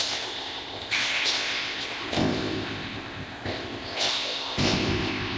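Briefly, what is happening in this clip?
Ball hockey play: irregular sharp cracks and thumps of sticks hitting the ball and the ball or players striking the boards, each hit ringing on briefly.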